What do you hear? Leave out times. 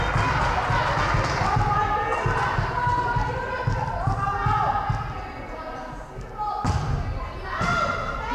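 Volleyball players' voices echoing around a large sports hall.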